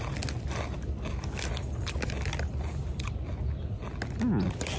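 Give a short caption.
Crunchy Tapatío-flavoured chip being bitten and chewed close to the microphone, a steady run of sharp crunches.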